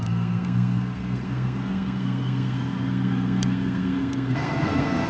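Low, steady engine-like hum of background traffic, with a couple of faint clicks. About three-quarters of the way through it cuts abruptly to a thinner background with faint steady high tones.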